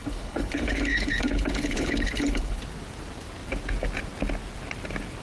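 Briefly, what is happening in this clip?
Pocket gopher running on a plastic exercise wheel: a rapid pattering rattle of paws and the spinning plastic wheel. It comes in several bouts with short pauses between.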